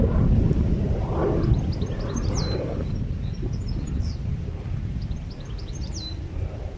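Wind rumbling on the microphone, with a small songbird singing twice, each phrase a quick run of high notes ending in a falling whistle.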